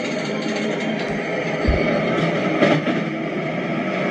Sound effects > Vehicles
tram sounds emmanuel 11
line, 23, tram